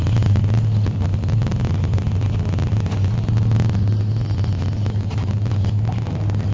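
An engine running steadily at constant speed: a low, even drone with no change in pitch.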